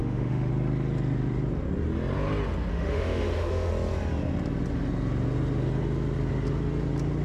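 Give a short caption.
Side-by-side UTV engine heard from onboard while driving a dirt trail, its pitch rising and falling with the throttle.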